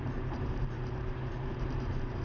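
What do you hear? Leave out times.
Steady road and engine noise inside a car cruising at highway speed: an even rumble with a strong low hum that does not change.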